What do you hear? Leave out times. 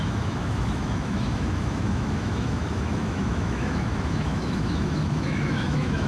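A horse's hoofbeats on grass turf under a steady low rumble, with faint bird chirps here and there.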